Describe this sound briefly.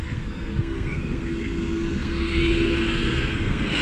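Road traffic: cars, vans and a bus moving past in slow traffic, engines running and tyres swishing by in several swells. Wind rumbles on the microphone.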